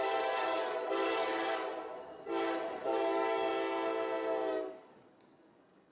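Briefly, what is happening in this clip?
A diesel freight locomotive's multi-chime air horn sounds a series of blasts: three long ones.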